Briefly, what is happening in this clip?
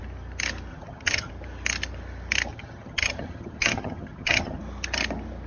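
A ratchet load binder being cranked to tighten a tie-down chain.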